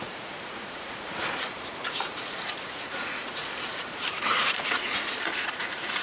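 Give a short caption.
Sheets of white origami paper being folded and creased by hand: soft rustling and crinkling, with scattered sharp crisp snaps as the creases are pressed flat.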